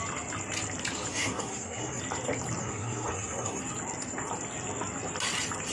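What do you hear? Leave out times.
Watery fish-curry broth boiling in a pan: a steady bubbling with scattered clicks and light knocks from the pan.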